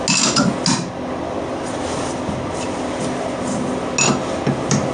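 Short metallic clinks and rattles from a lathe's four-jaw chuck being handled and turned by hand while the work is clocked true: a quick cluster about half a second in and a few more about four seconds in.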